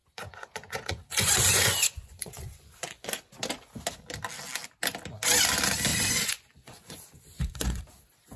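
Cordless impact driver running in two bursts of roughly a second each, about four seconds apart, on the screws of an aluminium trim strip along a boat's floor. Small knocks and clatter from handling fall between the bursts.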